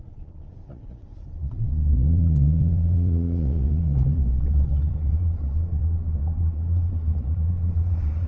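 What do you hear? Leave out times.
Car driving slowly through town, heard from inside the cabin as a low rumble of engine and road.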